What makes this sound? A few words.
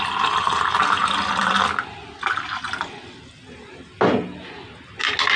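pouring liquid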